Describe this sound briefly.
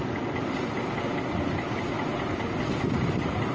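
An engine running steadily with a low hum, and a few brief knocks over it.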